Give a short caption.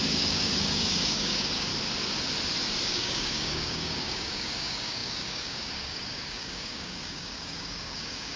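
Street traffic on a wet road: a steady hiss of tyres on wet pavement with engines running low underneath, swelling as cars pass close.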